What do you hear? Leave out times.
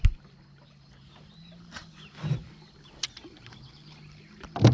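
A few scattered hollow knocks and bumps on an aluminium boat's hull.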